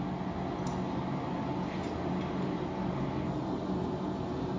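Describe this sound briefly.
Blacksmith's hand hammer striking hot steel on the anvil: a few scattered blows.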